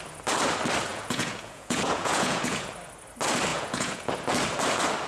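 Fireworks display going off in salvos of rapid bangs and crackle. Fresh salvos start about half a second in, near two seconds and about three and a half seconds in, each dying down before the next.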